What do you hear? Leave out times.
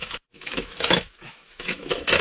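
Shovel digging into dry, stony soil: a long run of irregular scrapes and knocks as the blade bites into the dirt and strikes stones.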